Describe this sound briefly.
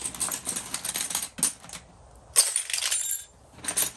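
Loose steel wrenches and sockets clinking and clattering against each other as a gloved hand rummages through the pile, in bursts with short pauses.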